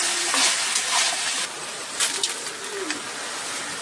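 Fish and tomatoes sizzling in a frying pan while being stirred with wooden chopsticks, with a few sharp clicks of the chopsticks against the pan. The hiss eases slightly partway through.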